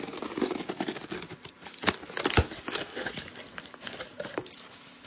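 Cardboard shipping box being opened by hand: tape tearing and flaps crinkling and scraping as they are pulled back. There are a couple of sharp knocks about two to two and a half seconds in.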